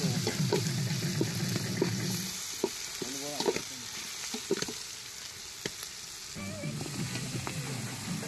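Onions and tomatoes sizzling in oil in a metal pot over a wood fire, with a ladle stirring and scraping, giving frequent sharp clicks against the pot.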